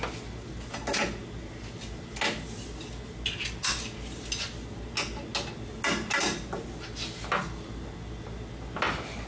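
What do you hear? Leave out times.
Torque wrench ratcheting in short strokes on the driveshaft bolts of a Ford E350, with irregular metallic clicks and clinks of the tool on the fittings as the bolts are tightened to 55 ft-lb.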